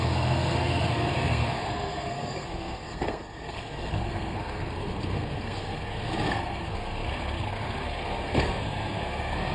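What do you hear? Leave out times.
Garbage truck's diesel engine running as the truck approaches and draws up.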